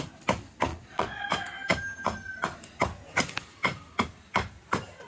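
Small hatchet chopping at a wooden stick held upright on a wooden block, shaping a masher handle: quick, evenly spaced blade-on-wood strokes, about three a second.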